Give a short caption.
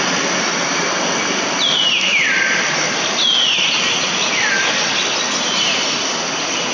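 Outdoor ambience of a steady insect hiss, with a series of high calls that slide downward in pitch, about six of them.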